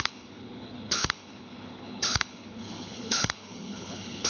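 Cold welding machine firing its tungsten electrode in single pulses: a sharp zap about once a second, five times, each zap laying one spot weld on a metal seam, starting from the tail of the previous spot.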